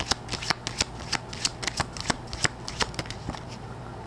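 Tarot cards being shuffled by hand: an irregular run of crisp card snaps and riffles, about three or four a second.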